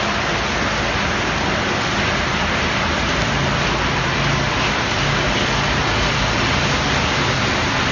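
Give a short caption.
Heavy rain falling steadily, an even hiss of rain on leaves, roofs and a flooded street.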